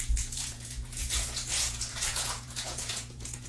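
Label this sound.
card pack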